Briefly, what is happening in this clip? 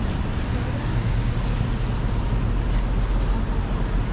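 Wind buffeting the microphone: a steady low rumble under an even hiss of open-air noise.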